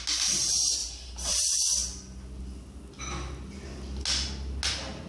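Three short hissing sounds in the first two seconds, then two light knocks of plastic toy trucks being handled, about four and five seconds in.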